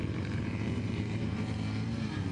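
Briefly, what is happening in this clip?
Citroën 2CV race car's air-cooled flat-twin engine running hard at high revs, its pitch rising and falling as the throttle is worked.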